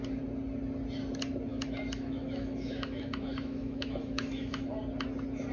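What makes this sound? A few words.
clicks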